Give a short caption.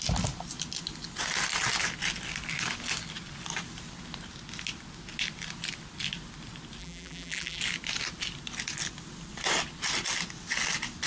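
Dry, papery physalis husks and dried leaves faintly crinkling and rustling in irregular short bursts as they are handled and pressed into place.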